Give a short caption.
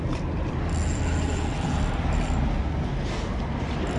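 Steady low rumble of wind on the microphone and traffic on the bridge overhead, with a few short hissy rustles.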